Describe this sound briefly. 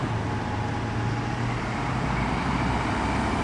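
Diesel bus engines running as buses pull away and pass, a low steady engine note over general traffic noise.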